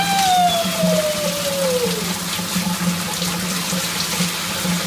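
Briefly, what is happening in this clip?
Shower water spraying steadily.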